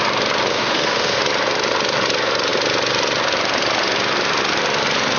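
Small engines of homemade mini tractors running steadily, loaded as the tractors strain against each other on a tow rope.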